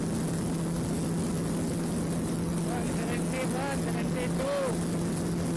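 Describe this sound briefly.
KTM RC 390's single-cylinder engine held at full throttle at top speed, a steady high engine note under heavy wind rush.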